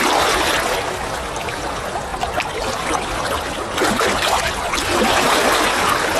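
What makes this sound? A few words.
water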